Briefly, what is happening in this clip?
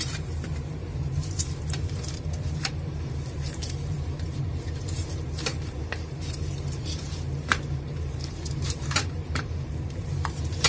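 Hands kneading a ball of dough in a steel plate, with scattered sharp clicks of glass bangles knocking together and against the metal, over a steady low hum.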